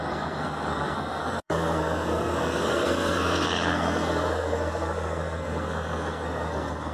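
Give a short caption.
Road traffic, with heavy trucks and cars passing, in several short clips that each cut off abruptly.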